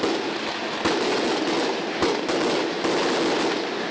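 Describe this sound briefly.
Firecrackers going off nonstop in a loud, dense crackle of rapid bangs with no break.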